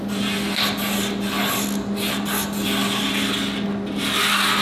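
Marker pen scratching across the rusty painted steel of a cement mixer drum as cut lines are drawn along a metal square, in a series of strokes with a light click about half a second in and a longer stroke near the end.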